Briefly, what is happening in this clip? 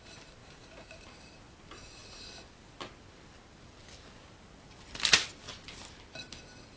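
Flower stems, leaves and a ribbed glass vase being handled during flower arranging: scattered light clicks and taps.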